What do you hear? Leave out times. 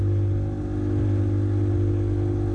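Small engine running at a constant speed, a steady low hum that does not rev up or down.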